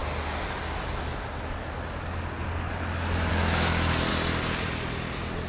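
A motor vehicle passing on a city street: engine and tyre noise swell to a peak about three and a half seconds in and fade, over a steady low traffic hum.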